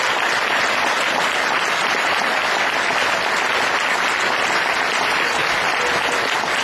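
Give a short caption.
Audience applause.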